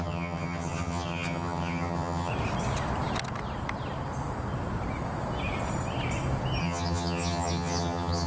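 Birds chirping in short calls over a steady low outdoor rumble, with a few sharp clicks, one just after the start and one about three seconds in.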